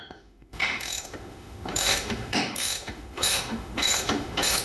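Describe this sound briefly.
Hand ratchet wrench clicking and metal tools knocking on a go-kart frame as bolts are undone.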